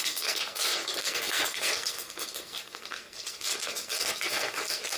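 Plastic wrapping on a package of Peeps marshmallows crinkling and crackling as it is pulled open by hand, in irregular bursts, the loudest about a second in.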